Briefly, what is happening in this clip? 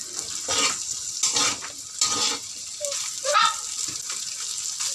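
Chopped chicken sizzling in a metal wok, with a metal spatula scraping and knocking against the pan in short, irregular strokes.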